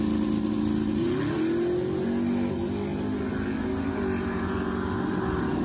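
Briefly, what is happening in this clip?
Drag-racing cars revving hard and launching at the strip, the engine pitch repeatedly climbing and falling back as they rev and pull away, including a burnout. The sound breaks off sharply a few times where separate runs are cut together.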